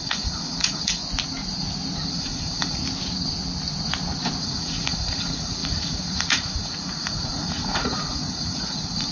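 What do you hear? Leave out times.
Small fire of sticks and twigs crackling in a collapsible steel firepit: irregular sharp pops and snaps.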